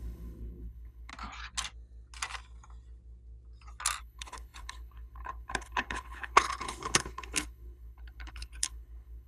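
Hard plastic watercolour palette case being handled and opened: a series of sharp plastic clicks and clatters, the loudest about six seconds in.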